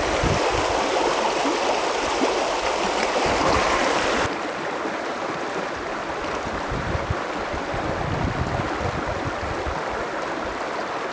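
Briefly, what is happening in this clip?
Creek water rushing steadily through a low-water culvert bridge, a dense, even rush with a few low thumps.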